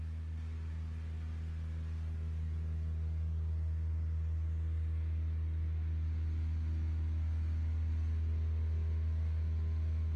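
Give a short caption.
Heavy industrial plant machinery running with a loud, steady low hum of several even tones.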